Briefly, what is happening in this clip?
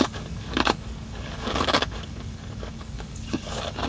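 Ice being chewed close to the microphone: a long run of sharp, irregular crunches.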